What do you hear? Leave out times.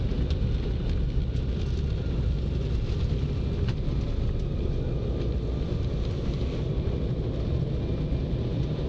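Cabin noise of an Embraer 190 during landing and rollout, heard at a window seat over the wing: a steady, loud rumble from its General Electric CF34 turbofan engines and the airflow, with thin, steady engine whines.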